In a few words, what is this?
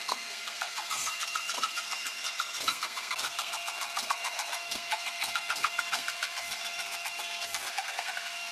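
hand saw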